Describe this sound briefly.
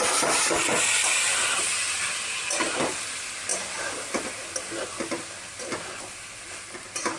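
Boiled chickpeas and peas sizzling in spice paste and oil in a kadai, stirred and scraped with a steel spatula.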